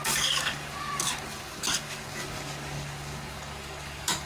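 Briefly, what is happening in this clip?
A metal spoon stirring Brussels sprouts and green beans in butter in a stainless steel pot, in irregular scraping, clattering strokes, with the vegetables sizzling in the butter underneath.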